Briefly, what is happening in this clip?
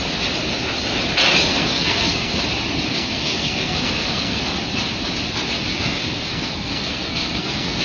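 A freight train of tank wagons rolling past: a steady rumble and clickety-clack of steel wheels over the rails.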